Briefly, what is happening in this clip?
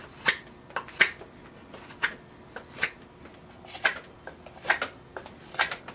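Straight carving knife shaving the outside of a wooden bowl.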